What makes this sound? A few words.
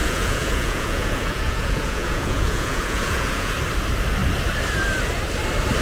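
ocean waves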